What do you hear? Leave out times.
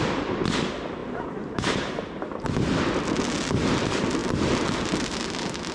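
Fireworks display.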